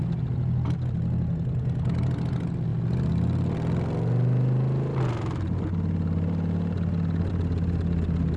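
Harley-Davidson Fat Bob 114's Milwaukee-Eight V-twin, breathing through a Vance & Hines full exhaust, running under way at a steady note. About three and a half seconds in it revs up, rising in pitch, then drops back a moment later.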